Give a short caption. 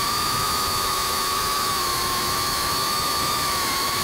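FPV freestyle quadcopter's brushless motors and propellers whining at a steady high pitch over a rushing hiss.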